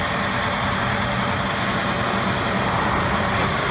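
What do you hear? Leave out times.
2012 John Deere 7330 tractor's six-cylinder diesel engine running steadily as the tractor drives by on pavement.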